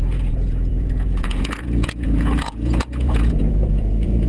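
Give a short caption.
1986 Toyota pickup's engine running at low speed as the truck crawls through brush, its pitch rising and falling with the throttle. Branches and brush crack and scrape against the truck throughout.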